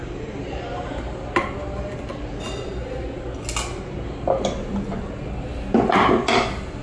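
Metal hand tools and small rifle parts being handled on a wooden table: a few scattered clicks and clinks, then three louder knocks close together about five and a half seconds in.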